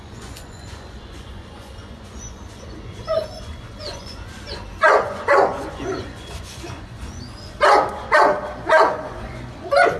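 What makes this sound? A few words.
dog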